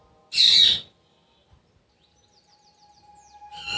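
Mostly quiet, with a short hiss just under a second in. Near the middle comes a faint, quick run of about six short, high, falling chirps, and a faint steady tone follows toward the end.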